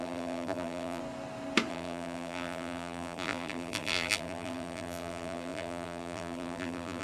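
Sharp metallic clicks and taps of a hand driver and bolts as a motorcycle engine side cover is fitted: one loud click about one and a half seconds in, then a quick cluster of clicks midway, over a steady hum.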